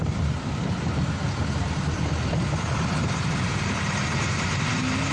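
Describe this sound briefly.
Bus engine running with a steady low rumble, heard from inside the moving bus.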